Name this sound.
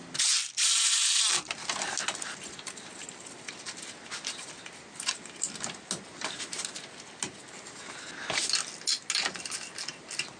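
cordless ratchet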